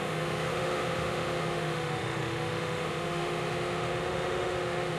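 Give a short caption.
1980s Ford pickup's V8 running through upright exhaust pipes, held at high, steady revs under load while the tires spin in deep mud.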